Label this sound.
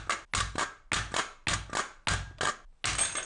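metal knocking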